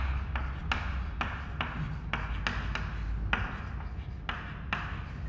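Chalk writing on a chalkboard: a steady run of short scratchy strokes and taps, about two or three a second, as letters are written out.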